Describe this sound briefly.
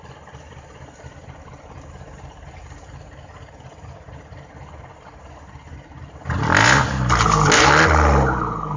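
Jeepney engine idling with a steady low rumble while water is poured into its stainless steel tailpipe.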